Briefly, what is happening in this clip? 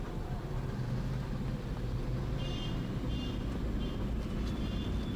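Car driving through town heard from inside the cabin: a steady low rumble of engine and road noise.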